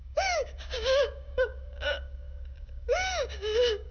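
A woman sobbing: short choked cries and gasping breaths in two bursts, the first under a second in and the second around three seconds in.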